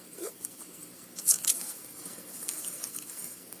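Pencil scratching on a paper pad while drawing maze lines, faint, with two sharp quick strokes about one and a half seconds in. A brief rising squeak about half a second in.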